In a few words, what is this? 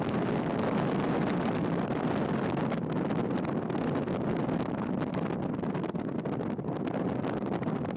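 wind noise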